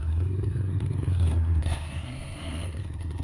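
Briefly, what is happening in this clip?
Dirt bike engines riding a wooded trail, the pitch rising and falling again and again with the throttle.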